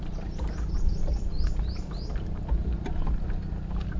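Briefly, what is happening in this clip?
Steady low rumble of wind and water lapping around a small wooden boat, with a small wood fire crackling.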